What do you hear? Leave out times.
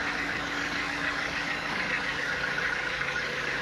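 A sawmill band saw cuts through a large hardwood log with a loud, steady hiss.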